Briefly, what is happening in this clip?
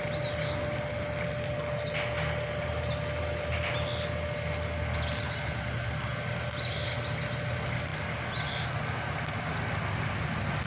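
Light rain falling, with small birds chirping again and again and a low steady rumble underneath.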